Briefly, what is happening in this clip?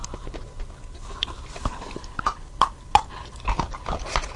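Close-miked eating: biting and chewing a crunchy white food.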